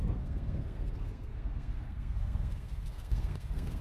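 Wind buffeting the microphone: a loud, irregular low rumble that rises and falls in gusts.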